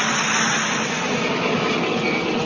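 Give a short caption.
Lionel O-gauge passenger cars rolling past at high speed on three-rail track, giving a steady rushing wheel-and-rail noise.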